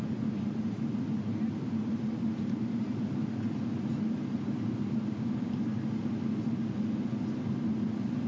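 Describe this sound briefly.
Steady cabin noise inside a Boeing 777-300ER airliner in flight: a deep, even rumble of airflow and engine sound with a faint high hum on top.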